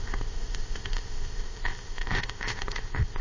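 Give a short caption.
Irregular clicks, scrapes and rustles over a steady low wind rumble: handling and wind noise on a small handheld camera's microphone as it is moved about.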